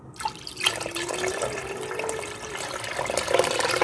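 Broth with a whole fish in it boiling hard in a cooking pot: dense, even bubbling and popping of the liquid, starting about half a second in.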